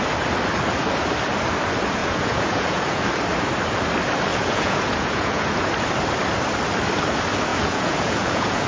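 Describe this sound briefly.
Steady rush of a mountain stream's water flowing over rocks.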